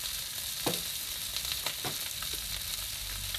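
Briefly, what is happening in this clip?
Steady sizzling hiss from the top of a small wood-burning camp stove, where food wrapped in foil and a kettle are heating, under an uneven low rumble. A few sharp clicks and knocks come from cups and a coffee pot being handled.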